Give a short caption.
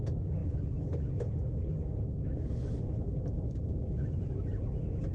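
Steady low rumble of wind buffeting the camera microphone on open water, at an even level throughout, with scattered light clicks and knocks of rods and gear.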